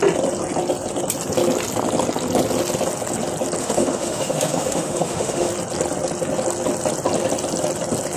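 Tomato-onion curry base simmering in a steel kadai on the stove: a faint, steady bubbling hiss.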